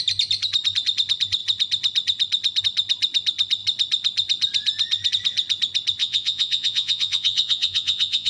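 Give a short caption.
Lovebird ngekek: one long, unbroken, rapid high-pitched chattering trill.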